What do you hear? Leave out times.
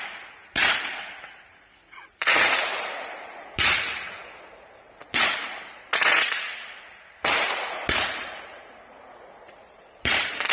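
World Class Fireworks 'Beyond The Glory' 5-shot roman candles firing: about twenty sharp bangs at uneven intervals, some in quick pairs, each trailing off in an echo.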